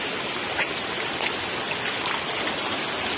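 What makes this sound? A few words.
stream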